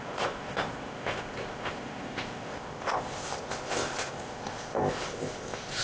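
Hands slapping and pressing dough on a marble slab: scattered soft slaps and taps at an uneven pace, the loudest a little before halfway.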